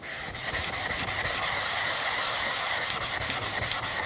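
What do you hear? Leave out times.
Coarse diamond lapping plate rubbed back and forth by hand over a wet sharpening stone to flatten it.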